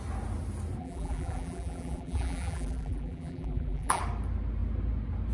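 A metal square being slid and set on galvanized sheet metal while a layout line is marked along it, giving soft rubbing and scraping, with one sharp click a little past three and a half seconds in.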